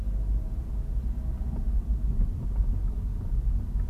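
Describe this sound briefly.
Low, steady rumble of a car driving slowly, engine and road noise heard inside the cabin through the dash cam's microphone, with a few faint ticks.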